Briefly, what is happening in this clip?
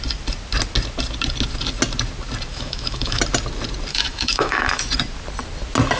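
Small metal clicks and clinks of a thin steel pick and motorcycle clutch parts being handled on a workbench.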